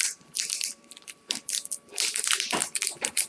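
Wrapper of a 2016 Topps Bunt baseball card pack being torn open and crinkled by hand, in short irregular bursts of crackling that come thickest over the last second and a half.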